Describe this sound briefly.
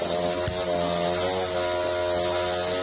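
An engine running throughout.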